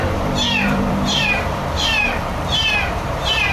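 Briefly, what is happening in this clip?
A small animal calling over and over.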